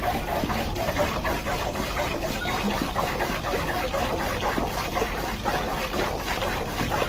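Ewe being milked by hand: streams of milk squirting into an enamel pot in a run of short, repeated squirts.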